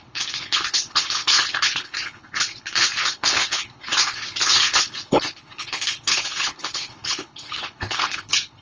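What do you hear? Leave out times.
Packaging being handled and torn open: a sealed trading-card box is unwrapped and opened and its silver foil pack is pulled apart. Irregular crinkling and crackling comes in clusters, with sharp snaps and short pauses.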